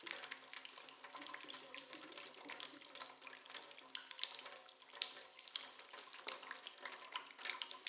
Mériel, France - Water Flowing on a metal collector in the Abandoned Quarry
Il y a une source dans les carrières abandonnées d'Hennocque.
Une plaque de tôle a été placé de façon à récupérer l'eau et à l'amener dans un tonneau.Le tout est recouvert de calcaire depuis des décennies.
Some of the tunnels of the abandonned Quarry Hennocque are flooded.
Here the water felt on a kind of gutter that go into a drum
which is completely calcified, to collect it.
/zoom h4n intern xy mic
5 January, ~10:00